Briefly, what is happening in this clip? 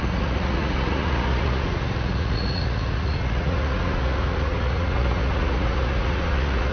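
Argo Aurora 8x8 950 amphibious ATV's engine running steadily under load, its pitch slowly rising and falling as the throttle changes.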